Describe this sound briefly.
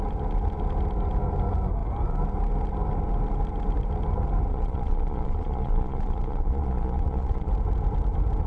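Onboard sound of a radio-controlled car driving on asphalt: a loud, steady rumble from the tyres and chassis with a held drivetrain hum over it.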